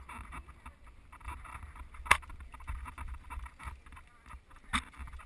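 Mountain bike rolling over a dirt singletrack, heard from a bike-mounted action camera: a steady low rumble of tyres and wind on the microphone, with two sharp knocks about two and four and a half seconds in.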